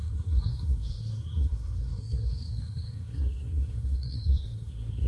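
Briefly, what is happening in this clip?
Small birds singing in the surrounding vegetation, a string of short whistled notes that slide down in pitch, over a low steady rumble.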